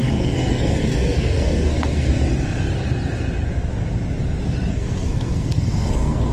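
Motorcycle engine running at low speed, a steady low hum with road and wind noise, as other motorcycles and a tricycle pass close by. A short tick about two seconds in.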